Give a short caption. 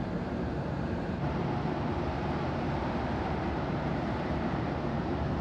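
Steady low drone of a car ferry's engines and deck machinery on the mooring deck during departure, with several low hum tones under a noisy wash.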